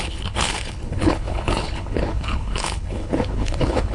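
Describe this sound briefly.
Crisp bites and chewing of a white fried cracker, close-miked.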